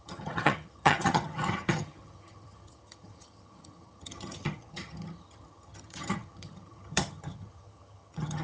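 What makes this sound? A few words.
plastic pieces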